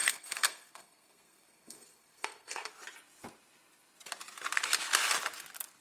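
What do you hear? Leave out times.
Whole coffee beans poured in short spills from a paper bag into a stainless steel cup, rattling and pattering against the metal, with the paper bag crinkling between pours. About a dozen separate spills come with short pauses between them.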